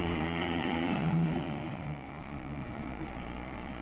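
Hino RN285 coach's diesel engine pulling away, loudest about a second in, then fading as the bus drives off.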